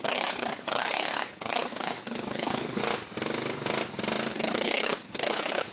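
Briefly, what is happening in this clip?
ATV engine revving in short bursts of throttle with brief drops between, as the quad crawls and climbs over rocks and logs.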